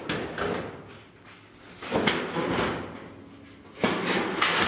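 Thin sectioned sheet-metal hood of a 1949 GMC pickup thumping and rattling as it is handled, three times about two seconds apart. It flexes like this because it is floppy and not yet braced.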